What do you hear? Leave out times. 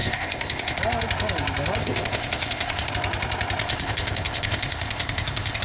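Engine running steadily with a fast, even chugging beat.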